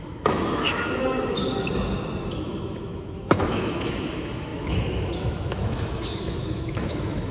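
Badminton rackets striking the shuttlecock during a rally: several sharp strikes, the loudest about half a second in and again near the middle.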